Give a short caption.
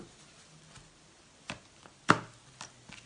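A deck of Lenormand cards being shuffled by hand: quiet, irregular clicks and flicks of cards.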